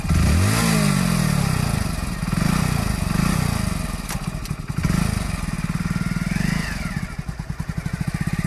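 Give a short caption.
Hero Splendor Plus motorcycle's single-cylinder four-stroke engine running at idle with a steady pulsing beat.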